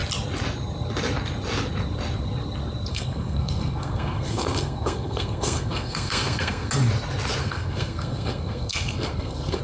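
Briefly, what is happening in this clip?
Close-miked eating: faint chewing and crunching of crispy fried catfish and green mango salad, with scattered short sharp clicks over a low steady room hum.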